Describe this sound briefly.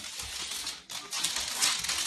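A dog's claws scrabbling and clattering on a wooden floor as it dashes about.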